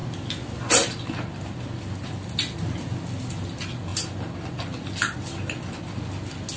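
Mouth sounds of eating drumstick (moringa) pods by hand: about five short, sharp sucking and chewing smacks a second or so apart, the loudest about half a second in.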